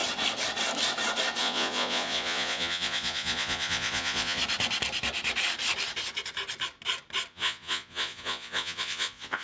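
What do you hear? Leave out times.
A hand file rasping back and forth along a wooden pickaxe handle in quick, steady strokes.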